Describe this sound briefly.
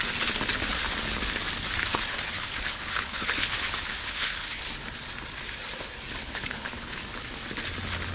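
Fezzari Cascade Peak mountain bike rolling along a dirt singletrack covered in dry leaves: a steady crackling of tyres over leaves and dirt.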